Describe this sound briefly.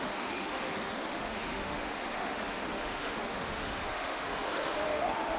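Small sea waves breaking and washing up the shallow shore: a steady rush of surf, with faint shouts and voices of bathers now and then.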